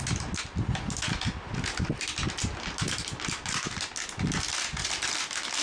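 Clear plastic wrapping crinkling and rustling in dense, irregular crackles as it is handled and pulled off a new electric water heater.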